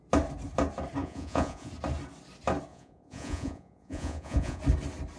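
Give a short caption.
Scouring sponge scrubbed back and forth over a wet wire oven rack, a run of scraping strokes broken by a few short pauses.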